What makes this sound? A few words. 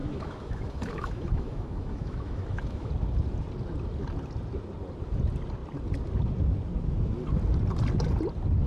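wind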